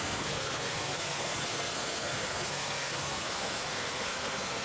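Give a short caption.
Angle grinder with a diamond saw blade running.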